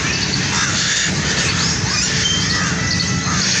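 Outdoor park ambience: birds calling in short, scattered calls over a steady low background hum.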